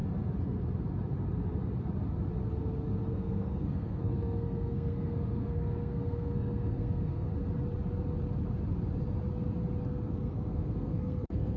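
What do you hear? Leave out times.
Airbus A321 cabin noise on approach with flaps extended: a steady, dense low rumble of the engines and the airflow over the wing.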